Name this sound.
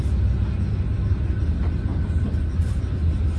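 rumble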